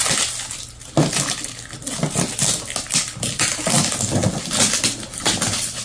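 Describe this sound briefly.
Clear plastic wrap crinkling and tearing as it is pulled off a hard plastic storage case, in a rapid, irregular run of crackles.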